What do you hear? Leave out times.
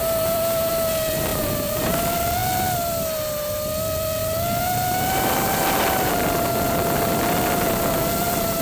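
FPV quadcopter's brushless motors whining in flight: one steady high hum that wavers slightly in pitch with the throttle, over a constant noisy hiss.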